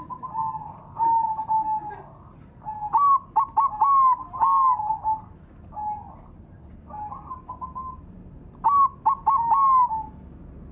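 Zebra doves (perkutut) cooing in repeated rhythmic phrases of arched notes. The loudest phrases come about two and a half seconds in and again about eight and a half seconds in.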